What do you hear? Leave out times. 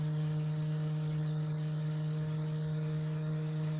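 Random orbital sander running at a steady pitch with a strong hum, sanding body filler on a car hardtop.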